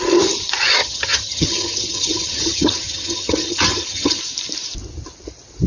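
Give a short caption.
Diced carrot scraped with a wooden spoon from a wooden cutting board into a hot steel pot, sizzling in the fat, with the spoon scraping and knocking as it stirs.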